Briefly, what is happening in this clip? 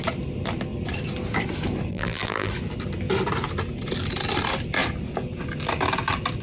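Large scissors cutting through paper in a run of short, irregularly spaced snips, with the paper rustling as it is turned.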